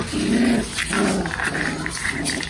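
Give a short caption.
Puppies play-fighting.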